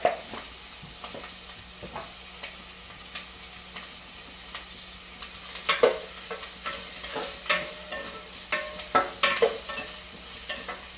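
Sliced onions sizzling in butter in an enamel pot, being sautéed to soften, with a spatula stirring them and scraping and knocking against the pot, the knocks most frequent from about five and a half to nine and a half seconds in.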